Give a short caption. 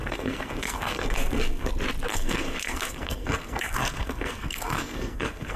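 Close-miked chewing and crunching of fried pakodas in green chutney, with many small irregular clicks and smacks of the mouth.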